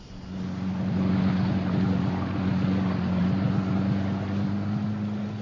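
Small tiller-steered outboard motor on a skiff running steadily at speed, with water rushing past the hull and wind. It rises over the first second, then holds an even pitch.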